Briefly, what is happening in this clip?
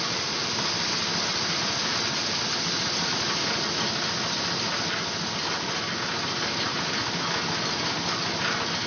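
A blue multipurpose chopper-grinder mill driven by an 8 hp diesel engine, running steadily and loudly as material is fed into its hopper to be ground to powder.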